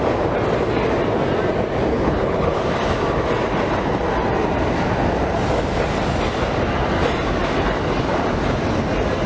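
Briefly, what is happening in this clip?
New York City subway train running along the track through an underground station, wheels clattering over the rail joints, with a few brief faint high squeals.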